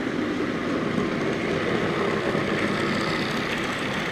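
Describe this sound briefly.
Model freight train rolling past close by.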